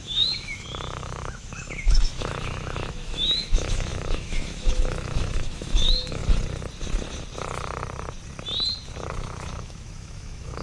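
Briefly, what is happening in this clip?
Domestic cat purring close to the microphone, a steady low pulsing rumble.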